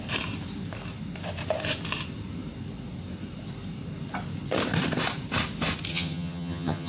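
Spice shaker of garlic powder shaken over a bowl, giving short bursts of rattling and sprinkling: a few near the start, then a run of quick shakes about five to six seconds in.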